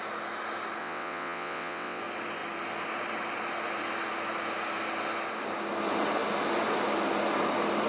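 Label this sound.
tractor engine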